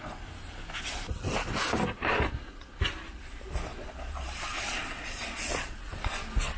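Cloth rubbing and wiping over a phone's glass, with faint handling noise close to the microphone. A few sharp knocks from the phone being handled come between about one and a half and three seconds in.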